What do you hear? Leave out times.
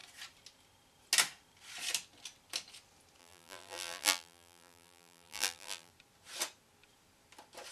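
Irregular sharp plastic clicks and clacks from handling a USB 3.5-inch floppy drive and a floppy disk, the disk being fitted to the drive and the drive's casing turned in the hands.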